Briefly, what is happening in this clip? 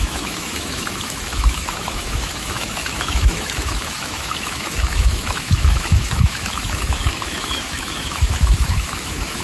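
Rain falling on a lake's surface and the plants around it: a faint, steady hiss of many small drops.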